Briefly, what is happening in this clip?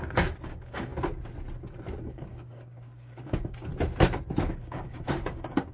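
Clicks, taps and knocks of the plastic housing of an HP ENVY 5055 printer being handled as its top cover is worked loose by hand, scattered irregularly.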